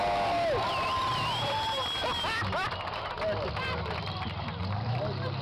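The tail of a burnout by a Valiant VG hardtop with a stroker small-block V8: loud tyre and engine noise with gliding squeals that cuts off about two seconds in. A crowd cheers and shouts over it, and the engine then runs low and steady near the end.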